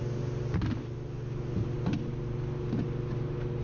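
A machine runs with a steady, even hum, while a plastic storage bin and the spray cans in it knock a few times as it is handled.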